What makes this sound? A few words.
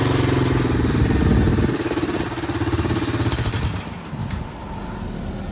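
engine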